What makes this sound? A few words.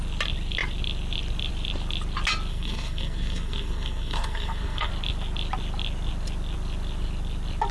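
insects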